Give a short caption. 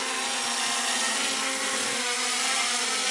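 Electric motors and larger propellers of a small four-rotor folding-wing convertoplane drone hovering as it comes down to land.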